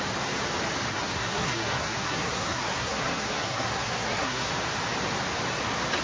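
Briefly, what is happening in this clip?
Steady rumble and hiss heard inside an Amtrak passenger train car as the train runs, with a few faint ticks.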